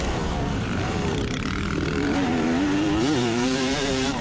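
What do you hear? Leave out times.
Yamaha YZ250 two-stroke single-cylinder motocross engine being ridden hard. It revs up and falls back again and again, the pitch climbing and dropping with the throttle and gear changes.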